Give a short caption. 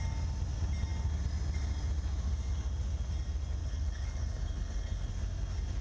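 CSX diesel freight locomotives approaching and rolling past: a steady low engine rumble with the train's wheels on the rails.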